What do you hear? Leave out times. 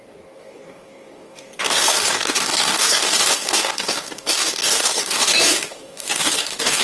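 Kitchen food-prep handling in repeated bursts: a plastic food bag crinkling and shrimp pouring and clattering into a stainless steel bowl.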